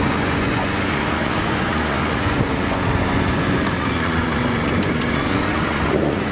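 Ultralight aircraft's piston engine and propeller running at low taxi power, heard from inside the cockpit: a steady drone whose pitch sags a little and picks up again about six seconds in.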